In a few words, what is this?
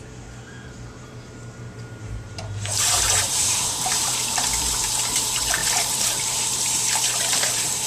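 water tap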